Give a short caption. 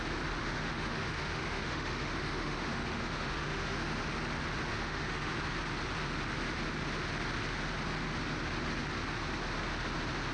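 A Cessna 150's Continental O-200 four-cylinder engine and propeller running steadily in flight, mixed with loud rushing airflow over a wing-mounted camera's microphone.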